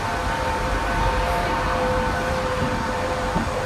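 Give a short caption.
A train on the line giving out a steady whine of several held tones over a low rumble.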